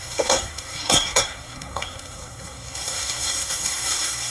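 Ceramic coffee dripper and cup clinking: four light knocks in the first two seconds, some with a short ring. A soft, steady hiss follows from about three seconds in.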